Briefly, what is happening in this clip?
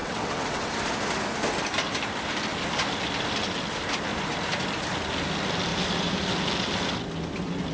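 Heavy hail pelting down in a steady, dense patter of hard little strikes.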